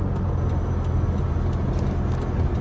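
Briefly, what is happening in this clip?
Car cabin noise while driving: a steady low rumble of engine and road, heard from inside the car.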